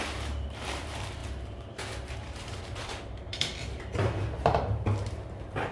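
Stainless steel cookware and utensils being handled and set down: rustling at first, then a run of sharp clinks and knocks in the second half.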